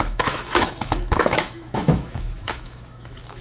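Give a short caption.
Cardboard trading-card box being pulled open by hand and foil-wrapped card multi-packs taken out.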